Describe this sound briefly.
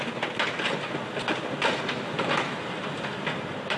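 Irregular cracking, creaking and crunching as the steel hull of a turning cement carrier ship grinds into moored motorboats and their pontoon, crushing fibreglass, over a steady hiss of wind and water.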